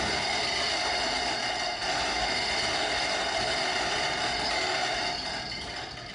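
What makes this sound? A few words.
chain hoist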